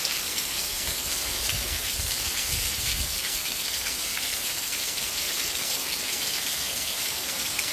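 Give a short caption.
Heavy rain falling steadily in a dense, even hiss of drops, with a low rumble that comes and goes underneath.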